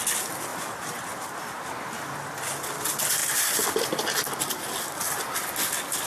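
Footsteps scuffing on gravel: scattered light clicks and scrapes, busiest about two and a half to four seconds in.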